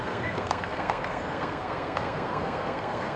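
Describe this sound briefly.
Horse's hooves clopping on cobblestones as a horse-drawn carriage passes.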